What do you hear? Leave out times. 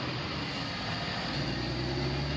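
Concrete mixer truck's diesel engine running as the truck drives slowly, a steady loud rumble with a low engine note.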